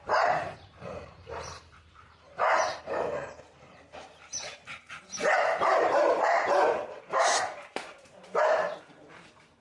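Dogs barking in separate short bursts, with a run of barks in quick succession about halfway through.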